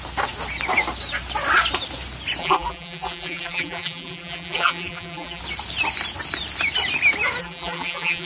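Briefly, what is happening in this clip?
A hen clucking among a flock of ducklings that peep and chatter as they feed, short scattered calls all through.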